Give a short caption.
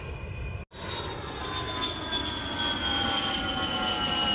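Jet airliner flying past.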